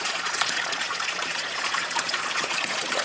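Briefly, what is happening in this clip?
Water trickling steadily into a koi pond, a continuous run of small splashes and drips.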